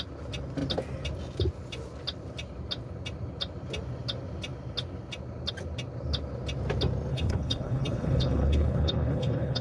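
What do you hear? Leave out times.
Truck engine running, heard from inside the cab.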